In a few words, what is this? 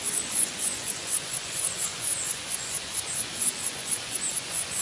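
insect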